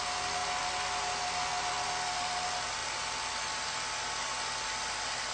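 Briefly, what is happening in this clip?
Film projector running, a steady motor whir with a faint high hum.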